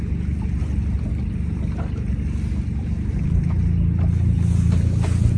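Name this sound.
outboard motor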